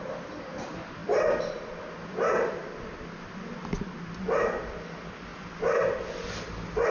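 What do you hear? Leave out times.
A dog barking repeatedly, about eight single barks at uneven intervals.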